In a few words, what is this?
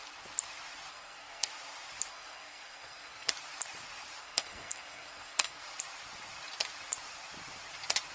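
clicks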